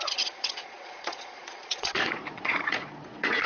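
Plastic case of a Brymen BM257 multimeter being pried apart and handled with a screwdriver: a run of clicks, scrapes and knocks of plastic and metal, loudest a little before the end.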